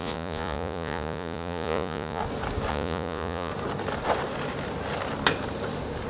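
Scattered crinkles and rustles of the plastic wrap on a meat tray being handled and clutched, a few sharp crackles standing out, over a faint steady hum.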